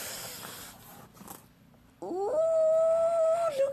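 Paper packaging rustling briefly, then a woman's long, high, held "ooooh" of delight that begins about halfway through and is held steady.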